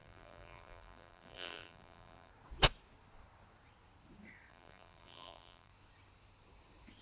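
A single sharp click of a golf club striking during a short approach swing about two and a half seconds in, over faint, quiet outdoor ambience.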